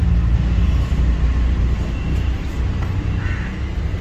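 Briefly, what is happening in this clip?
Birds calling: short high chirps and several high squealing calls.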